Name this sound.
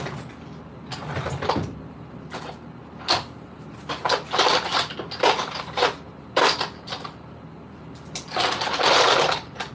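nail polish bottles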